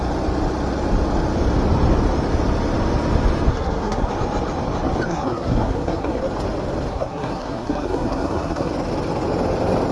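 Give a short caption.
Four-stroke rental go-kart engine heard onboard at racing speed, its pitch rising and falling slowly, over heavy rumble and noise.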